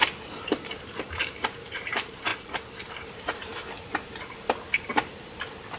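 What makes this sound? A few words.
chopsticks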